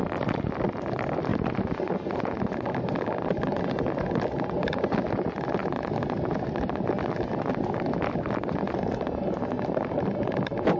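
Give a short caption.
Wind rushing over the microphone of a camera on a cyclocross bike riding a bumpy grass and dirt course, with frequent small knocks and rattles from the bike over the bumps.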